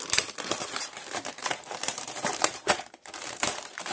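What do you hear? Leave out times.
Clear plastic blister-tray packaging and thin plastic wrap crinkling and crackling as hands handle and pull at them.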